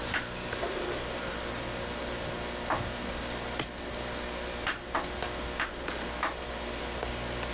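A metal-tipped 0.5 mm mechanical pencil writing on paper, its tip striking the page in about a dozen sharp, irregular ticks, bunched together between about four and a half and six and a half seconds in. Under it runs a steady hiss and hum from the VHS tape recording.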